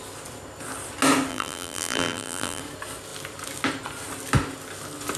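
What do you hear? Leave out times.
Besan dough being kneaded by hand in a stainless steel bowl.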